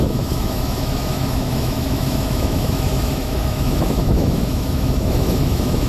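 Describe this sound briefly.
Speedboat's twin outboard motors running steadily at cruising speed, heard on board, mixed with wind buffeting the microphone and water rushing past the hull.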